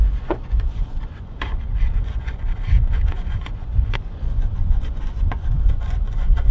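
Metal scraper blade scraping old RTV silicone sealant off the DISA valve port of a BMW M54 engine's plastic intake manifold, in short, irregular strokes and clicks. A loud low rumble runs underneath.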